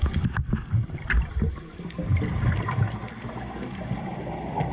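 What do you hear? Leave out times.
Underwater sound of a scuba diver's exhaled bubbles from the regulator gurgling past the camera.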